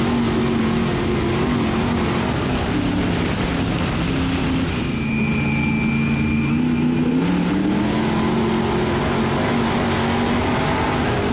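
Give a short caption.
Dirt Late Model Sportsman's V8, a GM 602 crate engine, running hard at racing speed, heard from inside the cockpit.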